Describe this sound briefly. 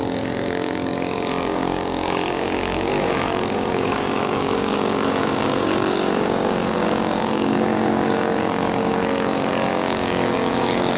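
6.5 hp clone engine, a single-cylinder four-stroke, running hard on a mini power boat, growing steadily louder as the boat comes close.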